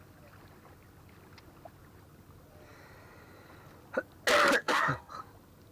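A person coughing twice, loud and close to the microphone, about four seconds in, over a steady low background rumble.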